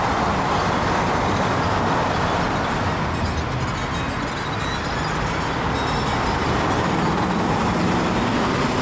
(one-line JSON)
{"title": "Morning traffic, Guilderland, New York USA - Morning Traffic Noise", "date": "2012-07-18 08:36:00", "description": "Morning traffic noise along Western Avenue, captured from a parking lot at the intersection of Ardsley Road in Guilderland, New York. With some radio sounds in the background.", "latitude": "42.69", "longitude": "-73.86", "altitude": "86", "timezone": "America/New_York"}